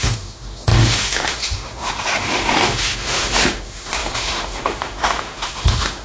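Scissors snipping through a sheet of tempera-painted paper, a run of short irregular cuts, with the paper rustling as it is turned against the blades.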